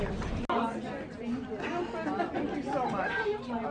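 Indistinct chatter of several people talking at once in a room, after a low rumble that cuts off suddenly under a second in.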